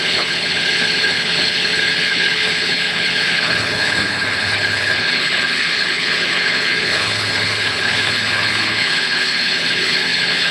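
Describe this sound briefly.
Sawmill band saw running and cutting through a log: a loud, steady mechanical whine and hiss.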